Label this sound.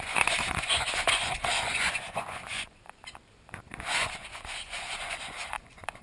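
squeaky toy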